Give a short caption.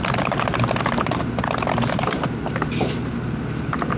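Fast typing on a computer keyboard.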